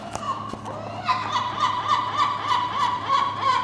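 Gull calling, a rapid series of repeated high cries about four a second from about a second in.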